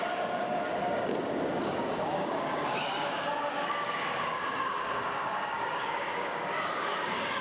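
Futsal ball kicks and sneaker squeaks on a wooden indoor court, under steady shouting and voices from players and spectators echoing in a large sports hall.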